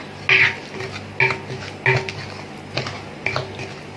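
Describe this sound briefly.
Spatula stirring a wet oil-and-spice chermoula marinade in a glass bowl.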